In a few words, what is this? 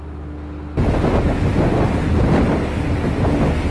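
wind noise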